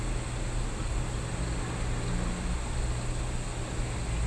綠屋民宿, 桃米里 Puli Township - In Bed and Breakfasts
In Bed and Breakfasts
Puli Township, Nantou County, Taiwan